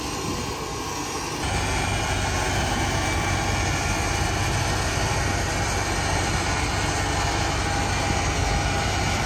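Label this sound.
engine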